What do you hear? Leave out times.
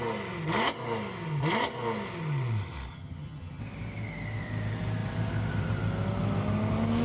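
BMW M5 F10's twin-turbo V8, breathing through a Meisterschaft aftermarket exhaust, revved while standing still.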